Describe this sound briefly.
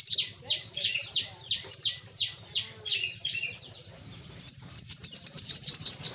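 Olive-backed sunbird singing.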